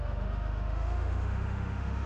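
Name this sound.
tractor engine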